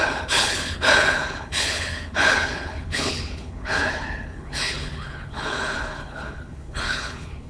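A woman breathing hard in short, ragged gasps, about one and a half a second at first, slowing and growing fainter as she catches her breath.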